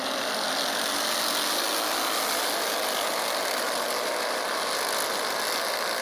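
Several mini bike engines racing together at high revs, a loud, steady mix of small engines with no single clear pitch.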